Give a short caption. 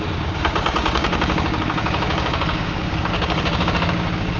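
Yanmar TF85 single-cylinder direct-injection diesel engine of a walk-behind hand tractor running steadily with the throttle opened up.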